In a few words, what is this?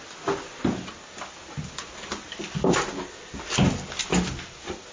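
footsteps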